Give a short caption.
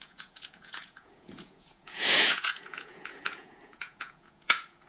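Light handling noises: small clicks and plastic rustles as gear is taken out of a pouch.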